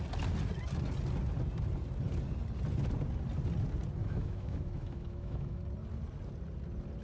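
Vehicle driving over a rough, rocky desert trail: a low engine rumble with frequent knocks and rattles from the bumpy ground, and a faint steady engine tone coming through about halfway in.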